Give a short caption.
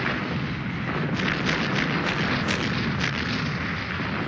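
Aerial bombing: a dense, continuous barrage of bomb explosions, a heavy rumble packed with many sharp blasts.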